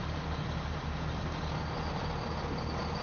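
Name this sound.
fire engine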